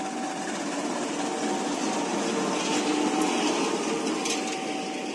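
Diesel-electric locomotive passing at close range, its engine running and wheels rolling over the rails, growing loudest about halfway through as the locomotive comes alongside. A short high tone repeats about every second and a half.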